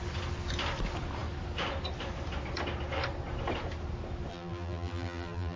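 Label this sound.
ladder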